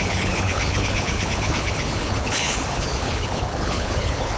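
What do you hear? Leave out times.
Birds chirping and trilling over a steady low rumble.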